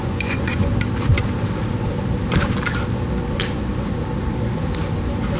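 Scattered faint clicks and light handling noise of hands and small hand tools working on automotive wiring-harness wire, as a wire is redone for a splice.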